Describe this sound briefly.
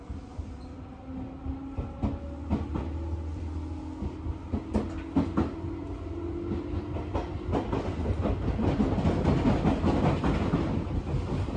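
In-cabin running sound of a Seibu New 101 series electric train: the traction motors whine in several tones that climb in pitch as the train accelerates, over a steady low rumble, with the wheels clicking over rail joints.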